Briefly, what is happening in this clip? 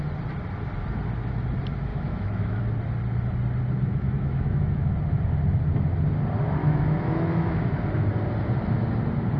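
Car engine and road noise heard from inside the moving car's cabin: a steady low rumble whose engine note shifts up and down in pitch as the car speeds up and slows in traffic.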